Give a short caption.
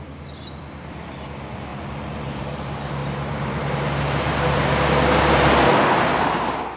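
A heavy diesel truck approaching and passing at speed.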